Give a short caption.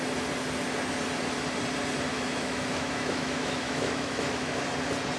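Covered hopper cars of a long freight train rolling past: a steady rumble of steel wheels on rail with a steady low hum.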